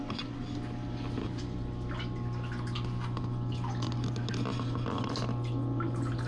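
Water trickling and dripping in a saltwater aquarium, with scattered small splashes over a steady low hum.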